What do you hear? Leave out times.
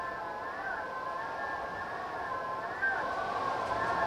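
Wind howling, a wavering high whistle that rises and falls slowly.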